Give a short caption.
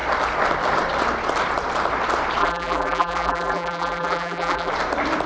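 Audience applauding.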